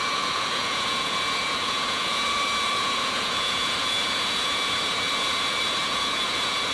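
Boeing B-52H Stratofortress's eight TF33 turbofan engines at taxi power as the bomber rolls past: a loud, steady jet roar with high turbine whines held at steady pitches on top.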